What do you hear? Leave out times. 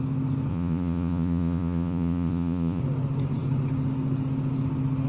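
Utility truck engine idling at the work site, a steady low drone that does not change.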